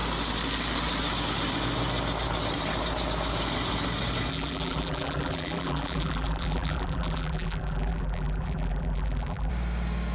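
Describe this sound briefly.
Woodland Mills WG24 PTO stump grinder, driven off a compact tractor's PTO, its 24-inch cutting flywheel grinding into a stump and the soil around it over the tractor engine's steady drone under load.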